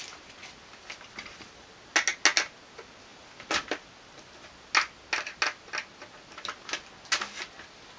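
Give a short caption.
Aluminium mounting-frame rails and plastic fittings of a window air conditioner being handled and slid together.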